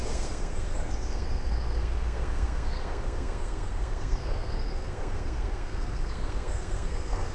Niederaußem, Auenheim - alongside power plant
slow walk alongside the Niederaußem power station, ambience, plant hum, almost no people or cars on this tuesday morning.
(tech: SD702, DPA4060)
Bergheim, Germany, 3 April 2012, 09:30